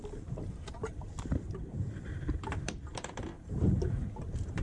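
Steady low rumble on an offshore fishing boat, with scattered small clicks and taps as a freshly landed porgy is handled.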